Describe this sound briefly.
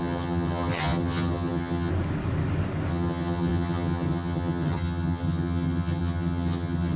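Restaurant kitchen background: a steady low hum of kitchen equipment with scattered sharp clinks, like utensils or dishes.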